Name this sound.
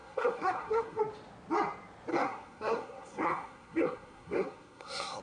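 dog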